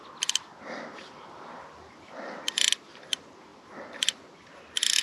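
Fly reel's drag clicking in several short bursts as a hooked trout pulls line off in brief tugs against the bent rod. The longest burst comes near the end.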